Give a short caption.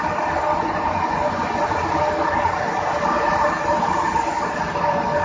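Four-car MRT-3 CKD Tatra light rail train running past along a station platform: a steady rumble of wheels on rail with a constant whine over it.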